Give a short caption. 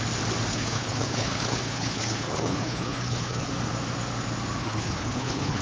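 Vehicle engine running while driving through deep floodwater, with a steady rush and splash of water.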